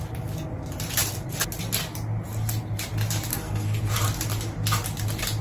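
Aluminium foil crinkling in short, irregular crackles as foil wraps are handled and pulled at on the fingertips, where they hold acetone-soaked cotton to dissolve gel nail polish. A low steady hum runs underneath.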